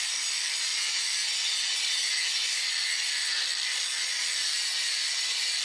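Angle grinder grinding down the protruding edges of the laminated steel core of a toroidal transformer: a steady, high grinding hiss of the disc on steel.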